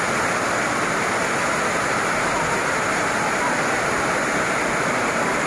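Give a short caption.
Heavy rain pouring down in a loud, steady rush.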